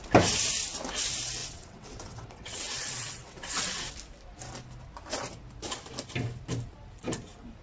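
Footsteps crunching on a gravel path with rustling, in two longer rushes in the first half, followed by scattered light clicks and knocks.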